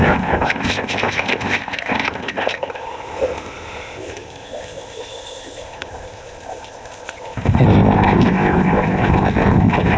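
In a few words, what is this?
scuba bubbles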